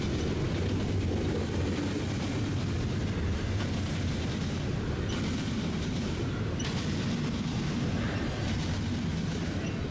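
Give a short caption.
Double-stack container well cars of a freight train rolling past, their steel wheels running on the rails in a loud, steady rumble.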